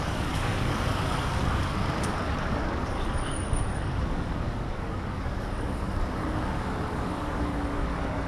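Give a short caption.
Street traffic: car engines running and tyres on the road as vehicles pass.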